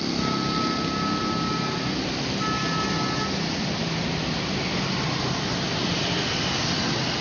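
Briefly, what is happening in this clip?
Street traffic of motorbikes and scooters with a few cars, engines and tyres swelling as they pass on the wet road, with a few short horn toots.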